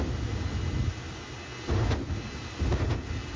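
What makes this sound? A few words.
jet engine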